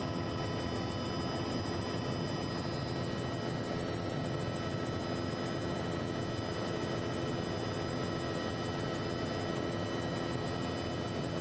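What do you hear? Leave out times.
Helicopter heard from on board in steady forward flight: a constant, unchanging drone from the engine and rotors, with several steady whining tones running through it.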